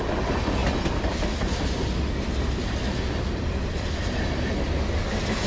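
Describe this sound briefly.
Tank cars of a passing freight train rolling by close at hand: steel wheels on rail, a steady noise that is heaviest in the low end.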